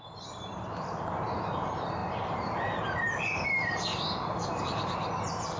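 Birds chirping and calling over a steady outdoor background hiss, fading in from silence at the start; a cluster of short, high chirps comes in the middle.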